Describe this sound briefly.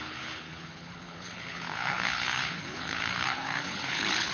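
Motocross dirt-bike engines revving hard and shifting as riders race past, the pitch climbing and dropping with each throttle change.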